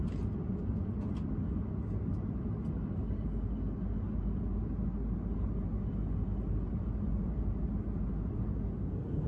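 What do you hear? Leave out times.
Steady cabin noise of an Airbus A320-214 in cruise: the roar of air and its CFM56 engines, heaviest in the low range.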